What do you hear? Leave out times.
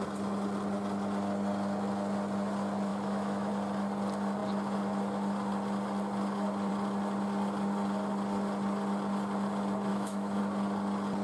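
Self-serve soft-serve ice cream machine running with a steady hum while it dispenses chocolate soft serve into a paper cup.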